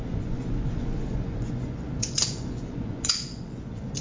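A cloth rubbing along the steel blade of a Winter Blade Co. Factor folding knife. From about two seconds in come three or so sharp metallic snaps with a bright ring, as the blade is worked on its magnetic lock and detent: the blade 'sings'.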